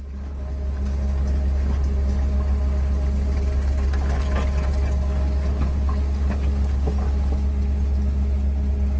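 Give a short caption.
L&T-Komatsu hydraulic excavator's diesel engine running steadily, heard from inside the cab.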